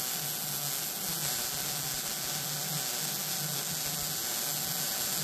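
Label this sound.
MIG welder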